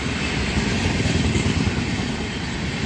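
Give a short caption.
Passenger train of red coaches running past close by at speed.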